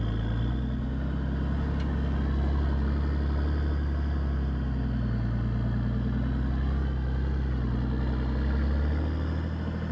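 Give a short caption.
Exhaust note of a Nissan TD42T 4.2-litre straight-six turbo-diesel, heard at the tip of its 3-inch exhaust with one small muffler while the vehicle drives under load.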